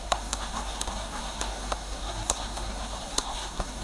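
Stylus tapping and scratching on a tablet screen during handwriting: a string of small, irregular clicks.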